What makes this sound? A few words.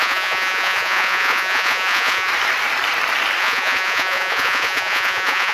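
applause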